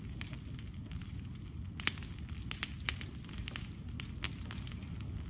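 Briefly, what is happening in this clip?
Burn pile fire burning, with a steady low rumble under scattered sharp pops and crackles.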